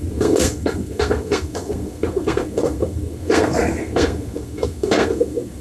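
Scattered small clicks and knocks of handling, the loudest about half a second in, with a few more spread through.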